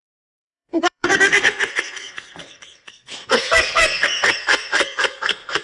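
A person laughing in two runs of quick 'ha-ha' pulses, about four or five a second. The laughter starts about a second in, breaks off briefly, then comes back louder and longer.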